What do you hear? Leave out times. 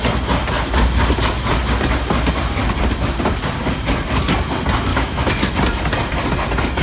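Steam locomotive No. 89, a 2-6-0, passing close by with its exhaust beating rapidly and evenly over a low rumble.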